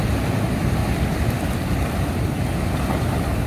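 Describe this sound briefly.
Steady rushing noise of wind and sea waves washing against rocks, heaviest in the low rumble and unbroken throughout.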